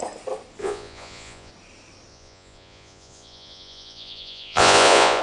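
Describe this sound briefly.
Rifle shots echoing under a covered firing range.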